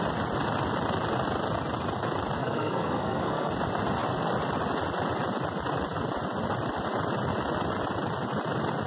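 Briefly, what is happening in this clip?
Helicopter rotor and engine noise heard through an open cabin door: a loud, steady rush with a fast low pulsing from the blades.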